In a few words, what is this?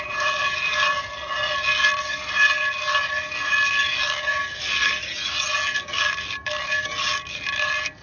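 tongs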